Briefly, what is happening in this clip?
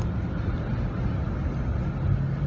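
Steady low rumble of a road vehicle in motion, with a few faint short tones over it.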